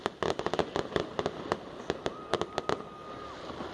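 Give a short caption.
Fireworks going off: a rapid, irregular string of sharp bangs and pops from low bursting shells.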